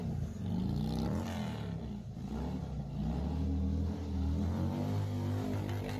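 Harley-Davidson Road King's Twin Cam 88 V-twin revving up and down repeatedly under hard throttle as the bike is drifted in circles.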